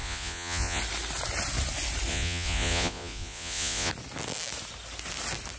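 Rice plants rustling and swishing as someone walks through a paddy field, with a few soft steps. Wind rumbles on the microphone, heaviest in the first half.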